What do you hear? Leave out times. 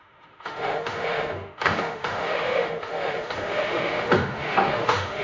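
Thin sheet metal being cut and handled with hand tools: irregular sharp clicks and metallic knocks over a steady hiss.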